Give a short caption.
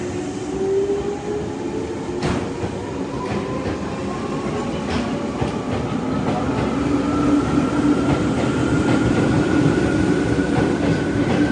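Izukyu 8000 series electric train pulling out of the platform, its traction motors giving a whine that rises steadily in pitch as it gathers speed. The sound grows louder throughout, with occasional clacks of wheels over rail joints.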